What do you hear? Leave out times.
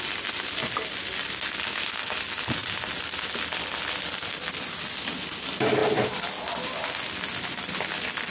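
Metal spatula scraping and knocking against an aluminium wok as egg fried rice is stir-fried, each stroke giving a short metallic ring, over a steady sizzle.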